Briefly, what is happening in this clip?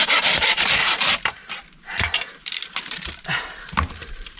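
Small hand saw cutting through a wooden branch in quick back-and-forth strokes, in two main bouts.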